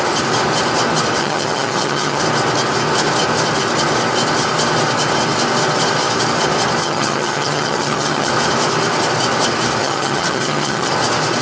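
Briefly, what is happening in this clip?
Atlas milling machine running with a solid carbide end mill taking a light, shallow cut in an aluminum block: a steady whir and hiss of the cut, the machine not laboring.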